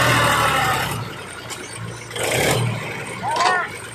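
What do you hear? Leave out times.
Diesel engines of a Powertrac 434 DS Plus tractor and a JCB 3DX backhoe loader running in the mud, the engine note rising and falling as they rev under load at times.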